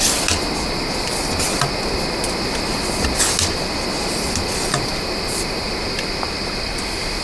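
Sharp metallic clicks from a tripod being collapsed, its leg locks snapping, about five times at uneven intervals, with a soft rustle near the end. A steady high insect chirring runs underneath.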